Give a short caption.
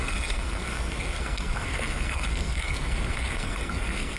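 Choppy water splashing and lapping against the hull of a narrow paddle craft under way, with a steady low rumble of wind on the microphone.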